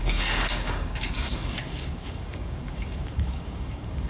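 Scattered light clicks and clinks around a metal parrot cage with hanging plastic toys, as a green-cheeked conure moves about, with a short rustle about half a second in.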